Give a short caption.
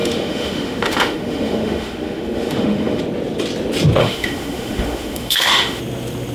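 Two shiba inu eating wet food from bowls: soft, wet chewing and lapping, with small clicks against the bowls.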